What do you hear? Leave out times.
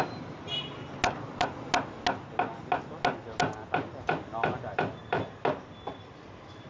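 Knife chopping braised pork on a cutting board.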